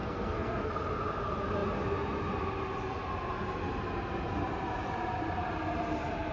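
Seoul Subway Line 4 electric train running into the station and slowing, a steady rumble under a whine that falls slowly in pitch as it brakes.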